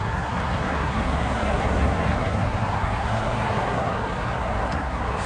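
Steady outdoor background noise, a low rumble with hiss that holds at an even level, with one short hiss near the end and no distinct event.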